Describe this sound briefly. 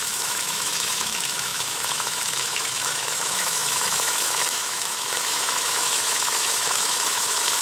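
Boiled boneless beef and half-fried bitter gourd (karela) sizzling loudly in hot oil in a kadai while being stirred.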